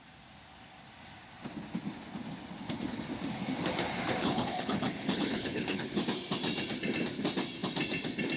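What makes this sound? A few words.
train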